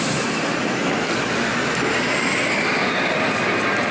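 Steady city street noise: a constant hum of traffic with no single sound standing out.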